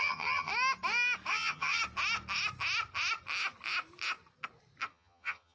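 High-pitched laughter: a fast run of rising-and-falling "ha" syllables, about four a second, that slows and fades to faint, spaced-out gasps near the end.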